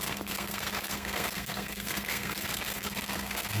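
Plastic zip-lock bag crinkling in quick, irregular rustles as hands knead raw shrimp with minced garlic and salt inside it, with a faint steady hum underneath.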